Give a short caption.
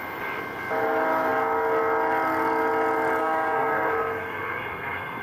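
Diesel locomotive's air horn sounding two long blasts, each a chord of several notes.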